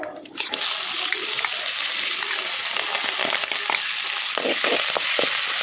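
Peanuts frying in hot oil in an iron kadai: a steady sizzle with scattered crackles, starting just under half a second in.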